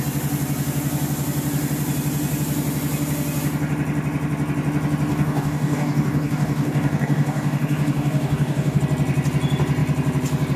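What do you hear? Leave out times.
Pneumatic garlic peeling machine running with its air blower: a steady, loud machine hum with a strong low tone and a rush of air over it.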